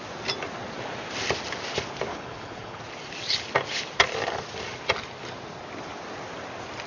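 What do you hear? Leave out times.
Nylon wind-scoop fabric rustling and its plastic poles clicking and knocking as it is folded and pushed into its storage bag, over steady wind noise.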